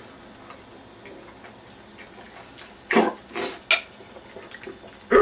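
A person's hiccup: one loud, abrupt throat sound with a low thump near the end, from someone whose throat is burning from very spicy noodles. About two and a half seconds in come a few short, clicking, noisy sounds.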